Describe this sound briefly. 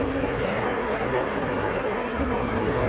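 A China Southern Airbus A330's jet engines running loud as it touches down and rolls out along the runway.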